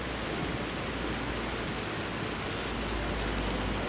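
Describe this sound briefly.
Steady rushing noise of wind on the microphone.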